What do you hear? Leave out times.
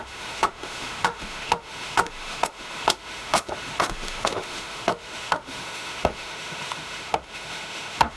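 An axe chopping into a split log to hew it flat.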